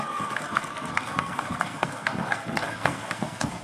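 Crowd applause after an opening announcement: many separate hand claps, uneven and scattered, with a faint murmur of voices under them.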